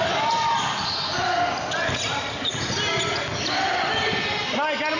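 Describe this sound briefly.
Basketball game in a large gym: a ball dribbling on a hardwood court among the indistinct voices of players and spectators, all echoing in the hall.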